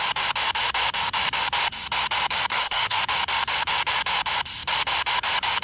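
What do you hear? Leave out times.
Spirit box sweeping through radio stations: loud, choppy static with rapid, even clicking as it scans, cutting out briefly several times.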